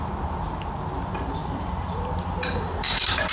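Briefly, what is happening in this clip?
Steel ring spanner clinking on the bolt heads of a cast-iron oil filter housing as the bolts are nipped up tight.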